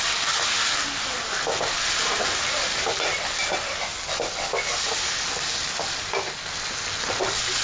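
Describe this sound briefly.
Wide rice noodles and chicken sizzling in a hot wok, with a metal ladle repeatedly scraping and clanking against the wok as they are stir-fried.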